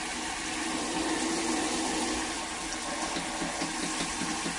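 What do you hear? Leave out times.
Water from a handheld shower head pouring steadily into the drum of a mini portable washing machine, filling it over the clothes inside.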